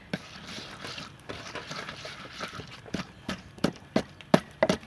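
Liquid poured into a clay mortar and worked into the paste with a wooden pestle: a soft wet swishing, then the pestle pounding in steady dull thuds about three a second, the last one the loudest.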